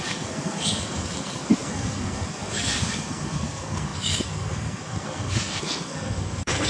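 Steady outdoor background noise with a low rumble, broken by a few short high-pitched chirps. Near the end the sound drops out for an instant and comes back changed.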